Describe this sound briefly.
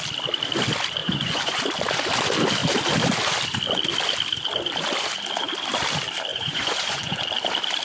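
Young dogs splashing and wading through shallow marsh water, with irregular splashes, a few louder ones. A steady high-pitched wavering trill runs underneath.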